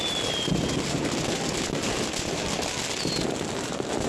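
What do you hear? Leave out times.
Fireworks and firecrackers going off at close range: a dense, continuous crackle of many small bangs.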